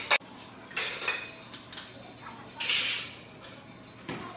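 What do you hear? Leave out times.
Gym weights clanking, metal on metal, in a string of irregular sharp clanks and clinks.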